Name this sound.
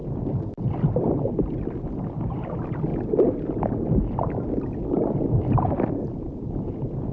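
water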